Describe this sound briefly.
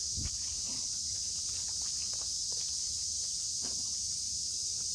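Steady high-pitched insect chorus.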